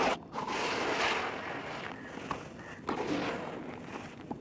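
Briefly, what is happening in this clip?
Hands crushing and crumbling dry red dirt and sandy chunks in a tub: irregular bursts of gritty crunching as the crumbs fall back onto the pile.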